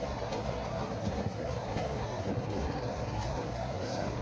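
BR Class 33 diesel locomotive D6575 standing at the platform, its Sulzer eight-cylinder engine idling steadily.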